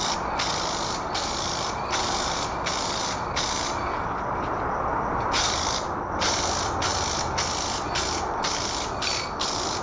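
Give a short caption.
Aerosol spray can of automotive clear coat rattling as it is shaken.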